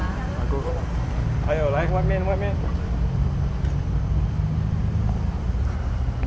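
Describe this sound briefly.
Scattered bits of people talking over a steady low background rumble.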